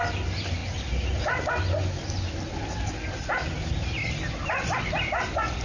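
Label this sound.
animal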